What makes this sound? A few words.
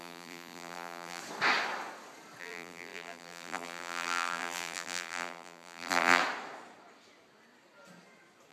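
metal sheets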